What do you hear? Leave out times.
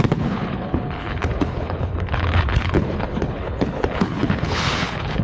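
Fireworks going off without a break: a dense crackle of pops and bangs with several louder bangs.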